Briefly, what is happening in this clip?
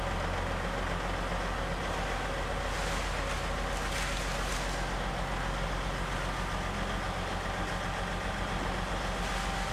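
Diesel power unit of a Rotochopper B66 grinder running steadily: a loud, even drone with a faint steady whine above it. Short hisses cut in several times.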